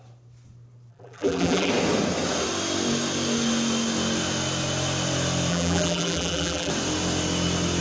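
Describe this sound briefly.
Reciprocating saw cutting into a fiberglass bathtub surround, running in three long bursts with short pauses between, its motor pitch shifting as the load changes.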